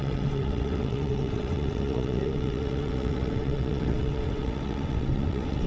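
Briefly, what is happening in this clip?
On board a 2005 MAN 18.280 HOCL-NL city bus under way: its MAN D0836 six-cylinder diesel and ZF 6HP502C automatic gearbox run steadily.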